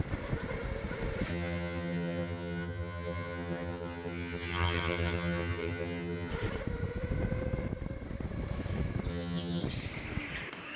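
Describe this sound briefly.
Electric rental kart's drive motor whining under an onboard camera, the pitch climbing on the straights and dropping into each corner, over loud rolling and rattling noise from the kart. Short high squeals come through in several corners.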